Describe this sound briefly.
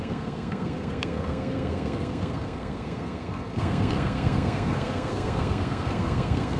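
Road traffic noise.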